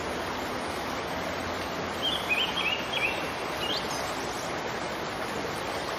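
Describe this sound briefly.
Steady rush of a forest waterfall, with a few short bursts of rapid, high bird chirps over it.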